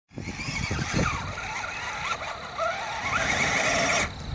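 Electric motors of radio-controlled rock crawlers whining as they climb a dirt pile, the pitch gliding up and down with the throttle. The whine is strongest shortly before the end, then cuts off suddenly.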